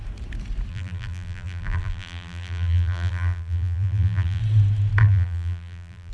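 Skis running through deep powder snow, with wind buffeting the action-camera microphone as a low rumble that swells loudest in the second half, along with a hiss of spraying snow and a few short clicks.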